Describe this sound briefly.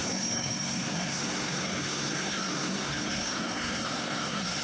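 De Havilland Canada DHC-6 Twin Otter's two turboprop engines running as it taxis: a steady high turbine whine over the rushing drone of the propellers.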